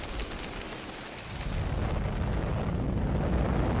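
Sound-designed rumble and rushing noise of a fireball streaking through the sky. It dips slightly about a second in, then builds steadily.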